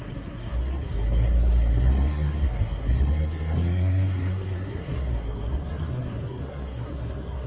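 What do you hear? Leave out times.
Low, steady rumble of street traffic.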